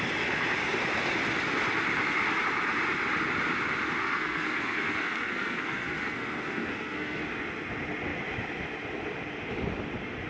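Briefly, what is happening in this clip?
Six-car JNR 475-series electric multiple unit running past at a distance, a steady rumble of wheels on rails.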